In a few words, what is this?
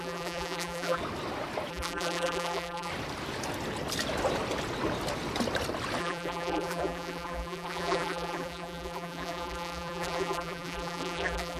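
waves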